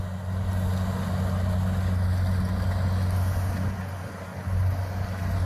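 Kubota DC70 rice combine harvester running steadily as it cuts and threshes rice: a low diesel engine hum with a broad rushing noise of the machine over it, dipping briefly about four seconds in.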